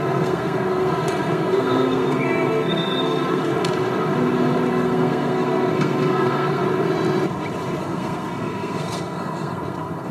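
A steady drone of several held tones over a low rumble, with a few brief higher tones entering and leaving; about three quarters of the way through it drops in level and its lower tones stop.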